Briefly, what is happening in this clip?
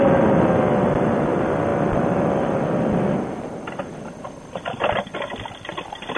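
Fresh Breeze Monster paramotor engine running at low power, its pitch wavering slightly, over wind and rolling noise as the trike rolls out on grass.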